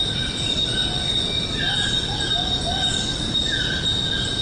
Tenorio Volcano National Park - Heliconias Lodge - Canopy ambience
a short recording on my Olympus LS-10S